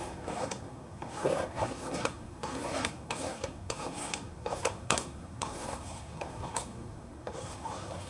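Plastic stylus scratching across the screen of a children's magnetic drawing board in short, irregular strokes with brief pauses.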